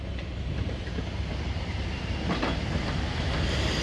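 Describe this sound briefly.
Class 37 diesel locomotive 37227 and its English Electric V12 engine working hard, heard from the train it is hauling: engine thrash with a steady high whine over it and wheels clicking over the rail joints.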